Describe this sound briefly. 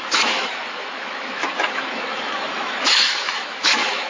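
Semi-automatic wrap-around labeling machine cycling as each tube is labelled.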